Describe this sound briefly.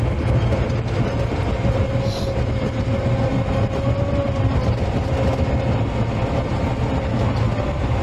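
Caterpillar dozer's diesel engine running under load from inside the cab, a steady low rumble with a steady whine above it, as the machine pushes a grading pass.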